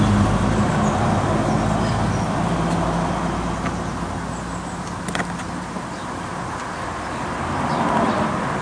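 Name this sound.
car engine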